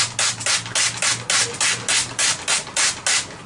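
Trigger spray bottle spritzing water onto paper kitchen towel in quick repeated squirts, about four a second, stopping shortly before the end, followed by a single click.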